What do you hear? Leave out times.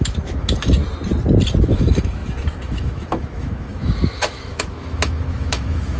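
Metal hand tools clinking and clicking during work on the engine.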